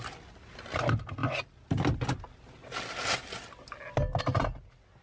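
A phone that has just fallen being picked up and handled close to its own microphone: a string of knocks and bumps, with short bursts of rustling, likely the tissue paper around it.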